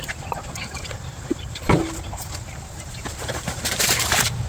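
Handling noises on a surface grinder's cast-iron table: faint light taps and rustles, and one sharp knock with a short metallic ring about two seconds in.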